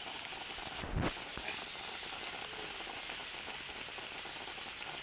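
A fishing pole being cast into a pond: a short low thump of the swing, then a single small sharp plop about half a second later as the baited line and float land on the water, over a steady high hiss.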